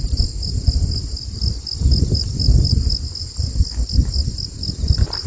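An insect chirping steadily, a train of short high pulses at about three a second, over an uneven low rumble on the microphone.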